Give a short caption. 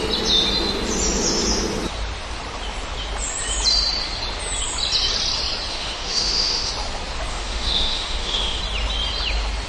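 Small birds chirping in short scattered calls over a steady background hiss.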